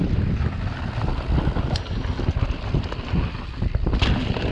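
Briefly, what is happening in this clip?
Wind buffeting the camera microphone on a fast mountain bike descent, over the steady rumble of knobby 29-inch tyres on a dirt trail, with a few sharp knocks from the bike over bumps.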